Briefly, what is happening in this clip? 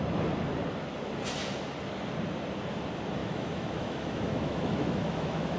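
Diesel semi-truck running while creeping at low speed: a steady engine drone with road and chassis noise, broken by a few sharp clanks and rattles.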